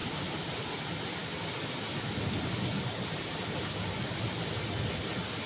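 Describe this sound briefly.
Heavy tropical downpour: a steady, even hiss of rain falling on trees, leaves and roofs.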